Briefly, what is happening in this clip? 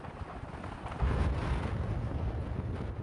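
Motorcycle engine running at road speed, with wind rushing over the microphone.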